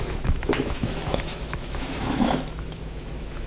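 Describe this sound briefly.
Cardboard box being handled.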